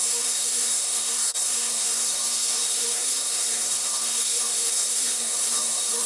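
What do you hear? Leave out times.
Belt grinder running steadily, its abrasive belt sanding down a knife's maple handle scales: an even motor hum with a constant hiss from the belt.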